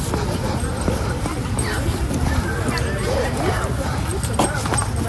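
Walking with a handheld phone: a steady rumble of wind and handling on the microphone, with footsteps on the pavement and faint voices in the background.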